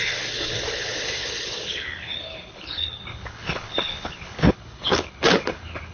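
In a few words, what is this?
water tap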